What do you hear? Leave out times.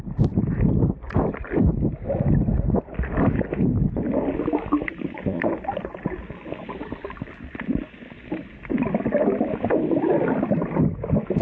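Water sloshing and bubbling around a swimmer moving underwater, heard from below the surface, so it is muffled and dull, with irregular surges.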